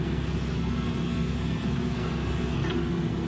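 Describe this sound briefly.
Excavator's diesel engine running steadily under load, heard from inside the cab, while the bucket digs a trench in dirt. Occasional short knocks from the machine and bucket.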